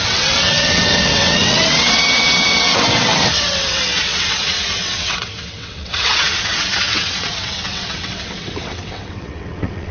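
Electric hand drill boring a hole through the sheet-metal amplifier chassis for a mic socket, its whine wavering in pitch as the bit cuts for about three and a half seconds. After a short pause the drill runs again, a little quieter and fading out.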